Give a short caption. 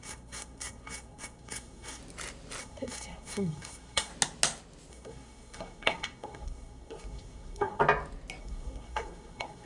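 A plastic spoon stirring and tapping in a glass bowl of soy-sauce seasoning.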